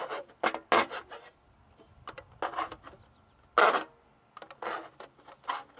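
Knife point piercing and scraping the side of a disposable aluminium foil pan, the thin foil crinkling in a series of short irregular bursts as air holes are punched through it. The loudest burst comes about three and a half seconds in.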